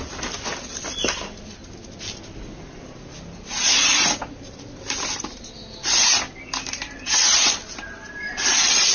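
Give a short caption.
A freshly sharpened knife blade of bearing steel slicing through a sheet of paper as a sharpness test.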